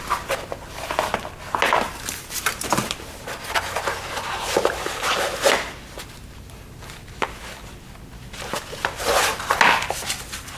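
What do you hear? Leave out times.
Irregular rustling and light knocks of shoes being handled and canvas sneakers being pulled on and laced, with a few footsteps.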